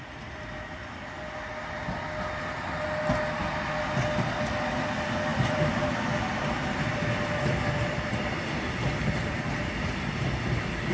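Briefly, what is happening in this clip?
Freight train hauled by a Bombardier TRAXX E186 electric locomotive passing.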